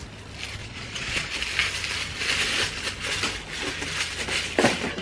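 Paper packaging crinkling and rustling as it is pulled from a small fabric pouch and crumpled in the hands, starting about half a second in, with a few sharper clicks near the end.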